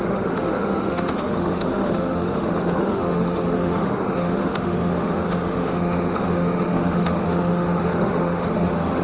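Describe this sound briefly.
Small engine running steadily at constant speed, a continuous drone with no change in pitch.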